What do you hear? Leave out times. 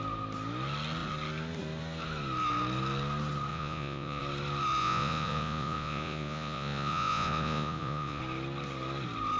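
KTM Duke motorcycle drifting on asphalt: the sliding rear tyre gives a continuous high, wavering squeal.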